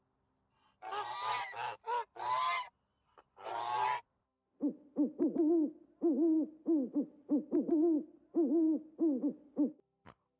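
Geese honking in a series of calls, then, about halfway through, an owl hooting in a quick run of short hoots, about three a second.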